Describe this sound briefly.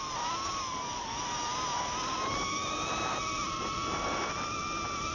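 Quadcopter's brushless motors and propellers whining steadily, the pitch wavering with throttle and dropping sharply several times before climbing back.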